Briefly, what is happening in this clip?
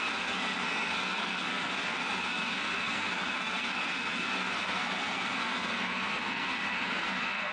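Food processor motor running steadily on low while oil is drizzled through the feed tube into emulsifying mayonnaise.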